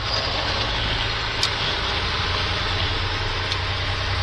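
Caterpillar 3406E inline-six diesel of a Freightliner FLD120 semi truck running at low speed, heard from inside the cab as a steady low hum.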